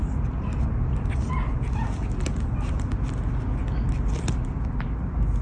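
A Chihuahua–Pekingese mix puppy gives one short, high whimper that falls sharply in pitch right at the start, then a couple of faint whines about one and a half seconds in.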